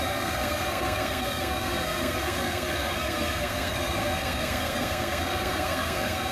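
Chinese diesel air heater running at full output: a steady, even whir of its blower and burner.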